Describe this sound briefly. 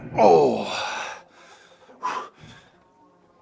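A man's loud strained groans while squatting a 120 kg barbell for as many reps as he can.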